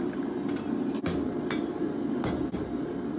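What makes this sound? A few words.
hammer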